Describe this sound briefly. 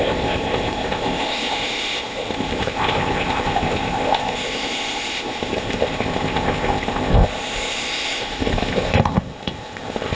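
Muffled underwater noise picked up through a camera's waterproof housing.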